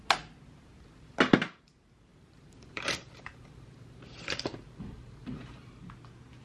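Makeup compacts and cases being handled, clicked open and shut and set down: a series of sharp clicks and knocks, the loudest a pair about a second in.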